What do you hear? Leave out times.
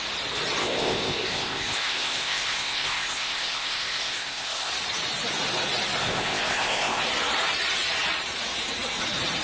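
High-pressure water jet spraying in a steady, even hiss.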